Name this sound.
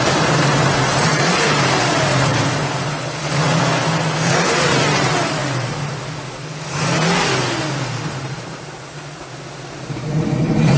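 car engine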